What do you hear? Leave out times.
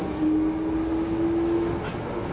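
Toei 5300 series subway train running, heard from inside the car: the traction motor whine rises slowly in pitch as the train gathers speed, over the rumble of wheels on rail.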